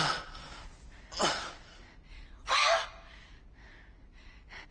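Three sharp, breathy gasps from a person, about a second and a quarter apart, the third the loudest, followed by fainter short breaths.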